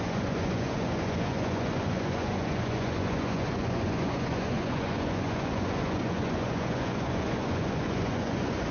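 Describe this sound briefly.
Fast white water of the Merced River rushing through rapids at the drop-off above Nevada Fall: a loud, steady rush with no breaks.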